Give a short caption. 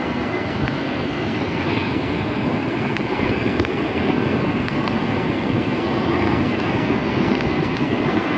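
Sea waves washing in.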